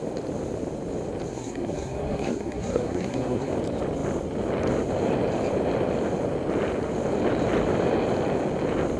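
Steady rushing noise of travel down a snowy trail, growing gradually louder: wind on the microphone mixed with the slide over the snow.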